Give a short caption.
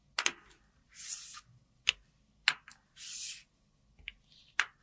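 Small plastic eyeshadow compacts with clear hinged lids being handled: a string of sharp clicks and taps from the plastic cases and lids, with three short hissing swishes in between.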